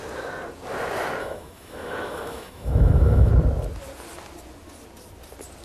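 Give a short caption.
Soft breaths close to the microphone.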